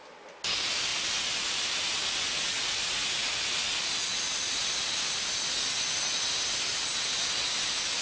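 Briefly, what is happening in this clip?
A few sharp knocks.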